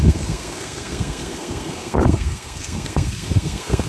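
Wind buffeting the microphone in low, gusty rumbles, with a sharp knock about two seconds in and a softer one about a second later.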